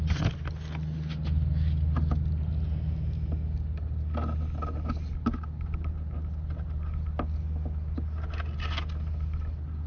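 Small 12 V electric water pump running steadily with a low hum, pushing water through an RC boat's cooling line, with scattered clicks and scrapes of hands handling the boat.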